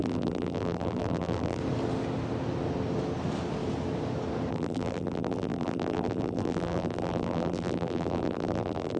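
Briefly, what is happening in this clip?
Harbour vessels' engines droning as tugboats pass, a low hum that comes and goes over steady wind noise on the microphone.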